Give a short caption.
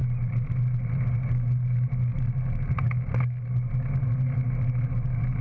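Steady low hum and rumble of a bike rolling along a road, heard from a camera mounted on its back end.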